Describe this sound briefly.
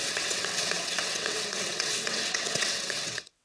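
Applause from a room full of people.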